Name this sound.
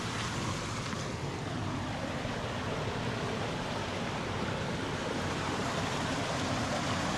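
waterfall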